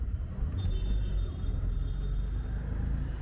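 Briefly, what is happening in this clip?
Auto-rickshaw running along a city street, heard from inside the open cab as a steady low engine-and-road rumble.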